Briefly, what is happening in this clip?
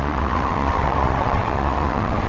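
Outdoor airport ambience: a steady rumble of jet aircraft and road traffic.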